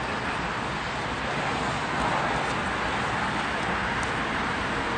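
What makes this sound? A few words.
ball kick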